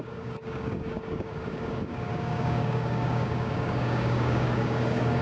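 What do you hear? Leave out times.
Diesel engines of asphalt road rollers running steadily. First comes a Hamm tandem drum roller.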